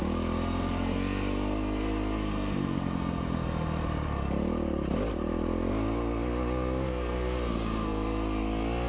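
Yamaha WR450F's single-cylinder four-stroke engine running under way along a dirt track, its note climbing under throttle, dropping and climbing again about halfway through and near the end.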